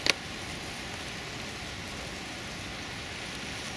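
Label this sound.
ambient noise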